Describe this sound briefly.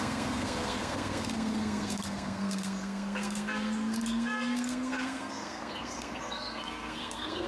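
Lamborghini Sián FKP 37's V12 engine running as the car drives by at low speed: a steady engine note that rises and falls in pitch.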